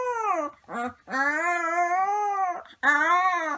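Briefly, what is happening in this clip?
A young canine pup giving quick, high, broken yips and whimpering cries.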